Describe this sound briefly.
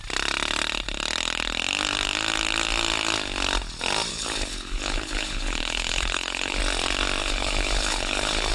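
Dirt bike engine revving up and down repeatedly as the bike is ridden.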